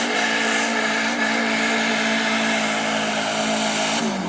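Pulling tractor's engine running hard at a steady high pitch as it drags the weight-transfer sled. About four seconds in, the engine note falls away as it comes off full power.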